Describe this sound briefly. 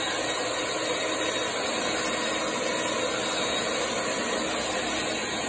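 Heavy-duty wet/dry vacuum running steadily, a continuous motor and airflow noise, while it picks up floor-stripper slurry from vinyl tile.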